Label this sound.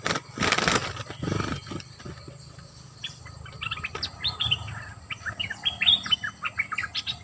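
bulbul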